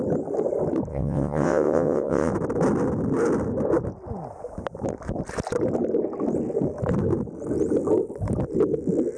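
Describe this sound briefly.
Muffled rush of water over a camera held just under the sea surface, with scattered clicks and knocks.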